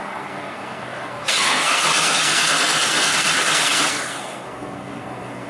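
1970 Chevrolet Chevelle's engine on a cold start: a steady lower running sound at first, then a sudden loud, harsh burst about a second in that lasts nearly three seconds before easing back to a steady idle.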